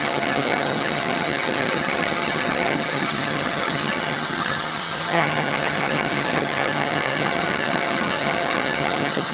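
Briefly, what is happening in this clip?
A 3040T desktop CNC router's spindle running at about 10,000 rpm, with a 90° engraving bit cutting a vector pattern into an aluminium panel.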